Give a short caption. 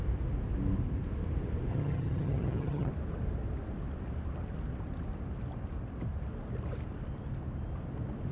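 Kayak paddling heard through a bow-mounted action camera: a loud steady rumble of wind buffeting the microphone over moving water.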